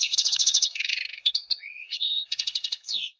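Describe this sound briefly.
European goldfinch singing: a fast, rambling run of high twittering notes and rapid trills.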